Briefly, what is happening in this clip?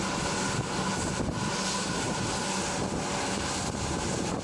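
Bombardier Global Express business jet's rear-mounted Rolls-Royce BR710 turbofans running at idle: a steady whine of several held tones over a constant hiss.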